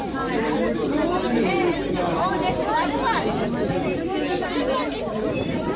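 Several people talking at once, an indistinct chatter of overlapping voices.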